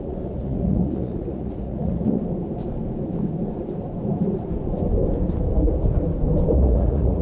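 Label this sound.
wind noise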